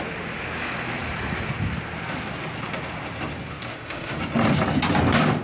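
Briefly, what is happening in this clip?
Dump truck tipping a load of fill soil: the earth slides and pours off the raised bed in a steady rushing hiss.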